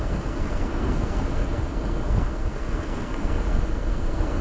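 Motorcycle on the move: wind buffeting the microphone over a low engine and road rumble, loud and unsteady.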